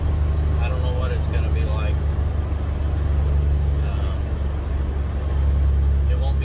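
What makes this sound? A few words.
truck engine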